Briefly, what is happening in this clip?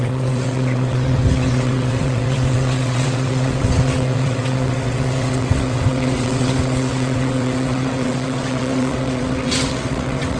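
An engine running steadily at a constant low drone, with a few faint knocks over it.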